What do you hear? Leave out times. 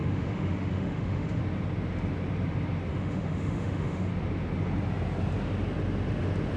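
Steady road and tyre noise inside a car's cabin at highway speed.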